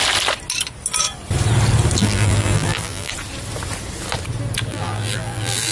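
A brief burst of sizzling from whole fish deep-frying in hot oil, then a few sharp clicks of a metal spoon against a ceramic bowl over a low hum.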